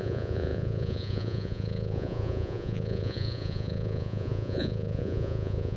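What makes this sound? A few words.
cat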